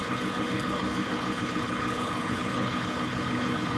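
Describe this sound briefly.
Metal lathe running steadily with its chuck spinning as a four-flute end mill in the tailstock is fed slowly into a breech plug; an even motor and drive hum with a few steady whining tones. A room air-conditioner fan runs underneath.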